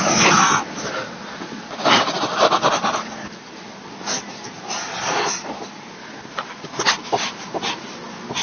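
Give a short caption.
Pencil scratching on paper in irregular sketching strokes, some short and sharp, some drawn out, with brief pauses between.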